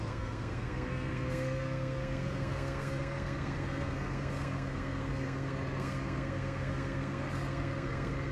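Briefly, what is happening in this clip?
Snowmobile engine running under the rider while the sled cruises along the trail.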